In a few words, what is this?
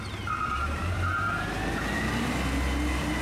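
garbage truck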